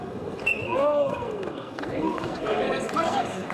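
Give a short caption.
Echoing sports-hall sound.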